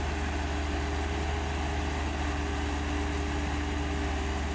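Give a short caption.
Heavy diesel engines idling steadily with a deep drone, from a Volvo soil compactor being loaded onto a self-loader truck.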